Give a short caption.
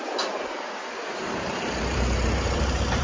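Street traffic noise.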